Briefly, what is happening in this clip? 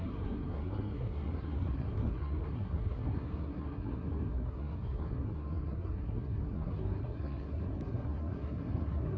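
Steady low road rumble of a car driving at speed, heard from inside the cabin.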